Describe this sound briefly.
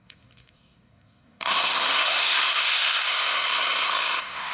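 Bosch GSB 501 500-watt impact drill in non-hammer mode, a black wood twist bit drilling into a wooden board.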